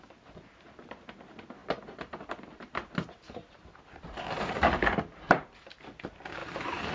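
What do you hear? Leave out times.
Boat portlight being handled and taken apart on a wooden workbench: a run of scattered clicks, knocks and light clinks from its frame and fittings.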